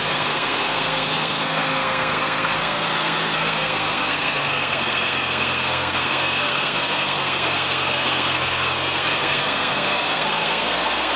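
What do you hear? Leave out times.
Diesel engine of an ACE 12XW hydra crane running steadily under load while it lifts a tipped truck trailer, its pitch shifting in steps, with a faint high steady whine on top.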